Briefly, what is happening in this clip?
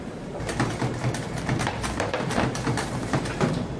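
Aluminium chiffon tube pans clanking and knocking against metal sheet trays and the oven as they are handled, in many short sharp clatters over a steady machine hum.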